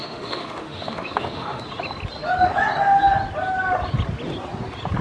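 Ducklings peeping and pecking at feed in a plastic basin, with many small clicks of bills on the plastic. About halfway through a longer bird call runs for over a second.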